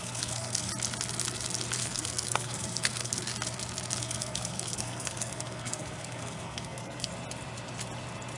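Buns frying in hot oil in a nonstick skillet: a dense sizzle full of small pops and crackles, easing a little after about five seconds, over a low steady hum.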